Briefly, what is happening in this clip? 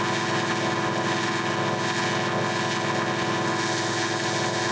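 Digitally effect-processed logo audio, warped into a loud, steady drone of many stacked tones with a fast flutter underneath.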